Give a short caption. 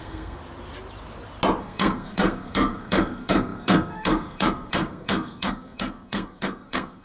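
Hammer striking a steel punch to drive a rusted pin out of a chain hoist's hook block held in a vise.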